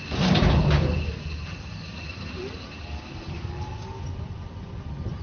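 A suspended ride car runs along its overhead steel rail. There is a loud clatter about half a second in, then a steady rumble from the wheels with a faint, slowly rising whine.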